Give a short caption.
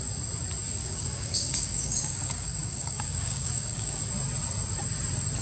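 Insects trilling in the trees, a steady high-pitched whine, over a low rumble.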